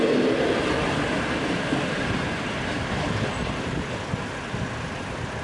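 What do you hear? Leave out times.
An MW41 diesel multiple unit finishes passing over a level crossing. Road traffic follows: a motorcycle and cars cross the tracks.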